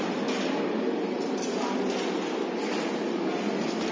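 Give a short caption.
A steady machine-like noise runs throughout, with a few light metallic clinks and knocks as copper tubing is handled against a stainless steel tank.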